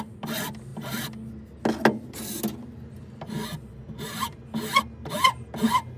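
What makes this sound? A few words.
file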